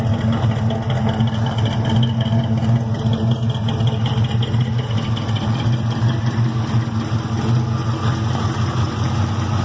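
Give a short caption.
Old pickup truck's engine idling steadily with a low, even rumble.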